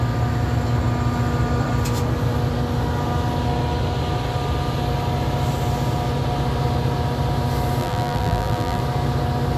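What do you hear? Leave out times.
Metra EMD F40PH diesel locomotive with a 16-cylinder two-stroke engine, running close by: a loud, steady low drone with several steady higher tones above it. A few short clicks come through.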